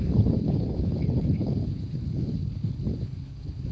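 Horse trotting on arena sand: soft hoofbeats over a low, uneven rumble.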